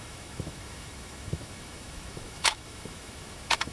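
Distant fireworks: faint low thuds of shell bursts about once a second under a steady hiss. Near the end come two sharp, loud clicks about a second apart, the second a quick double.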